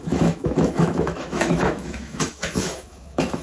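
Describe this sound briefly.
A cardboard box and its packaging being opened and handled: irregular rustling and scraping.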